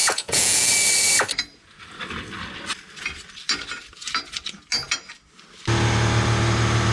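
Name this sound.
electric ratchet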